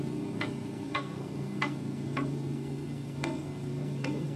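Fast, shallow river water running and rippling, with a string of short sharp ticks about every half second to a second over it.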